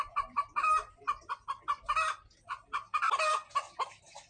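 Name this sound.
chicken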